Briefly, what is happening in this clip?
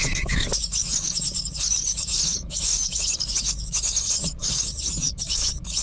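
Common starling nestlings begging, close to the microphone: a raspy, hissing chatter broken into quick, uneven bursts as the adult feeds them, over a low steady hum.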